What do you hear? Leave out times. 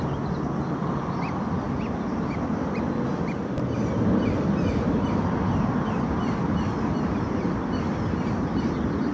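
Outdoor background.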